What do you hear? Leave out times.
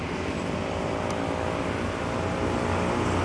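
Road traffic on a city avenue.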